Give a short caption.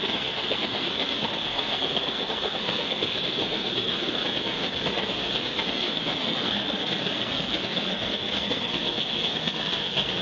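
Shay geared steam locomotive working on the line: a steady, dense rumble of exhaust and running gear under a steady high-pitched hiss.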